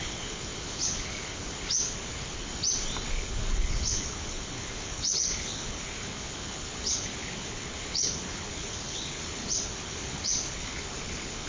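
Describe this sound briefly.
Outdoor natural ambience.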